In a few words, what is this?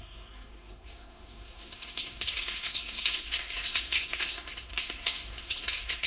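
frying oil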